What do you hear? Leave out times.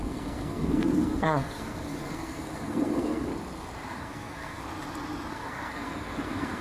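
Steady wind noise on the microphone.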